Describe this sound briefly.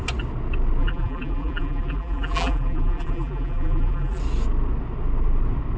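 Car idling, heard from inside the cabin as a steady low rumble. Faint regular ticking runs over it.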